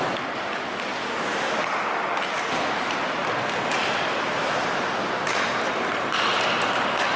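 Ice hockey play in a rink: a steady scraping hiss of skates on ice, broken by repeated sharp clacks and thuds of sticks, puck and boards.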